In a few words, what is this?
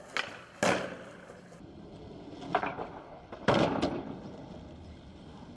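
skateboard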